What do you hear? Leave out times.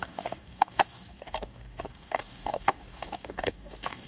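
Bernese mountain dog close to the microphone, making a quick, irregular run of short clicks and snuffles.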